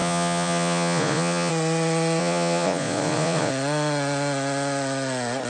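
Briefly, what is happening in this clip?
Two-stroke chainsaw cutting a felled kapok log.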